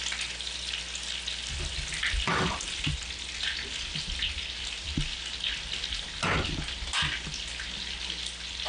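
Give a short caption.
Thick pork belly sizzling steadily in a pan on low heat, with a dozen or so irregular sharp knocks of a knife on a wooden cutting board.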